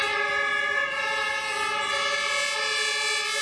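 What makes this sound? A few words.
siren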